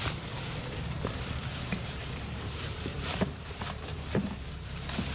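A steady low mechanical hum with scattered light clicks and knocks over it.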